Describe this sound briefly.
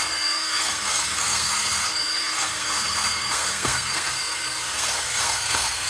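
Makita DHP453 cordless drill spinning an abrasive disc against the face of a steel table saw blade.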